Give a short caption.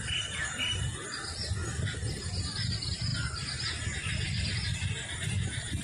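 Small birds chirping.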